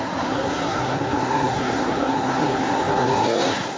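Belarus 510 tractor's diesel engine running steadily under load as it pulls a tine cultivator through the field, with a brief louder rush about three and a half seconds in.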